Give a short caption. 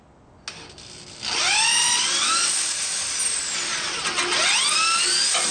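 Hand-held electric drill drilling through the heads of pop rivets on a metal bracket.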